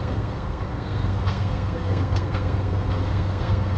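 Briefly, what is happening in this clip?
Diesel locomotive approaching slowly with a freight train: a steady low engine drone.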